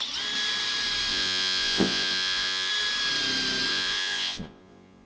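Makita 18V cordless drill spinning a countersink bit into 3/4-inch birch plywood for about four seconds, a steady high whine, with one sharp click a little after one and a half seconds in. It is boring a countersunk pilot hole so the screw will not split the plywood.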